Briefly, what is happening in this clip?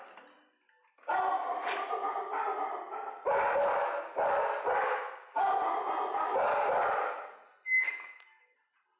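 A dog barking over and over in a shelter kennel: about a dozen loud, drawn-out barks with short pauses between them, each trailing off in the room's echo.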